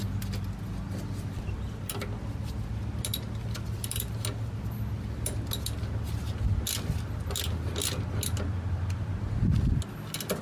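Socket ratchet clicking and metal tools clinking as a bolt on the sensor wiring bracket is worked, in scattered sharp clicks. A steady low hum runs beneath and stops near the end, just after a dull thump.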